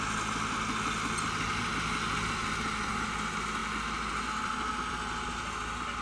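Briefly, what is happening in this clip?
SHANTUI crawler bulldozer's diesel engine running steadily as the dozer pushes soil with its blade.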